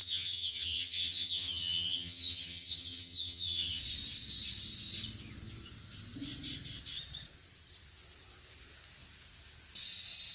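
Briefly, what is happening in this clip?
A colony of baya weavers chattering.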